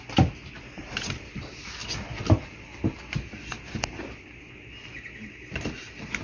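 Scattered light knocks, taps and scuffles from Doodle puppies moving about in their pen, their paws scrabbling on the bedding and against the pen wall.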